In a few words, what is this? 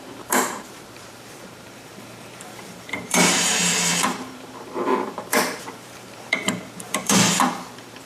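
rotary dial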